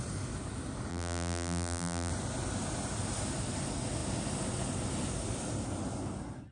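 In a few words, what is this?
balloon burner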